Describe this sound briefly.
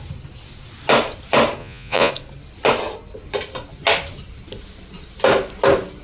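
Kitchen knife slicing button mushrooms on a wooden cutting board: quick knocks of the blade on the board in runs of several strokes, with short pauses between the runs.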